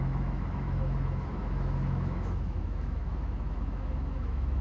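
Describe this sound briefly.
Diesel railcar's underfloor engine running with a low rumble as the train pulls out of the station, heard from inside the passenger cabin.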